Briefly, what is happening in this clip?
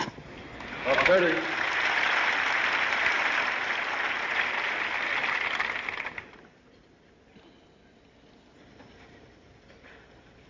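Three sharp tennis racket strikes on the ball in a rally.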